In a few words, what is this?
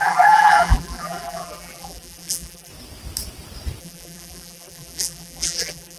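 rooster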